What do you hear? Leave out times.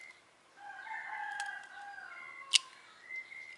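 A rooster crowing faintly in the distance, with small birds chirping over quiet rural background. A few sharp taps stand out.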